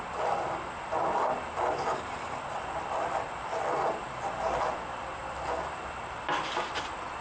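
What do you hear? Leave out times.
Paintbrush rubbing and dabbing on a thickly textured acrylic canvas in a run of short strokes.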